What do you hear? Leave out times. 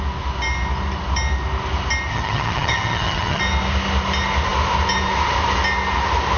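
Norfolk Southern freight train passing close: the diesel locomotives run with a steady low rumble, and the wheels click regularly over the rail joints. The sound grows louder as the lead units come alongside.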